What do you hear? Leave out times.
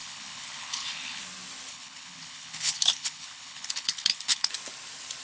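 Soaked wooden plank sizzling under a heated plank-bending iron pressed and rocked against it, the hot iron driving steam out of the wet wood as it bends.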